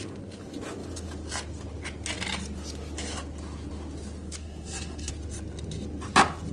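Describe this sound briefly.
Handling noise of a brown paper band being wrapped and pressed around a thin tree trunk: irregular rustling, scratching and small clicks.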